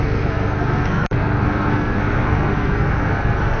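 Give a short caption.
MTR M-train heard from inside the car as it pulls out of a station and accelerates into the tunnel.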